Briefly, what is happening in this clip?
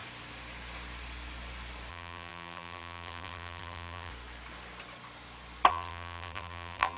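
A few sharp clicks from the oscilloscope's push-button switches as extenders are pressed onto them and the switches are tried.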